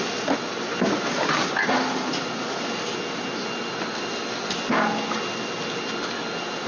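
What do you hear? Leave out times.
Handling of a foam shipping cooler and its packing: a few sharp knocks, with rustling of wrapping late on as the foam lid is fitted and pressed down.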